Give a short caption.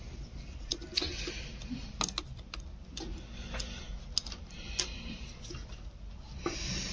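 Screwdriver working screws out of a pedestal fan's metal motor housing: irregular small metal clicks and scrapes, over a steady low hum.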